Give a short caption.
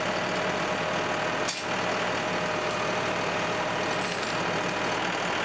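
Tractor engine running steadily at close range.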